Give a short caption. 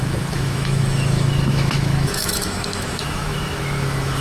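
Clicks and knocks of coffee gear being handled: a hand coffee grinder taken apart and the lid of a glass jar of coffee beans opened.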